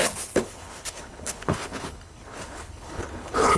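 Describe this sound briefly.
Footsteps of someone walking through a mine tunnel.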